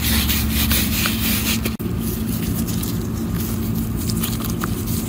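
A gloved hand rubbing flour across a plastic baking mat: a dry brushing rub for about two seconds. It cuts off abruptly, and quieter handling follows, with a few faint ticks over a steady low hum.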